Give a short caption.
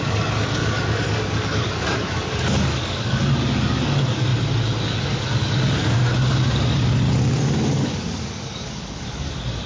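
1959 Harley-Davidson FLH Duo Glide's 74 cubic inch Panhead V-twin running, with a steady low throb.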